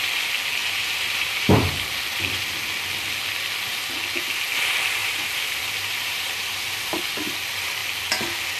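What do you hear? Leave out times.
Whole peeled pointed gourds (potol) sizzling steadily as they fry in oil in a kadai over a lowered flame, with scattered clicks and knocks through it.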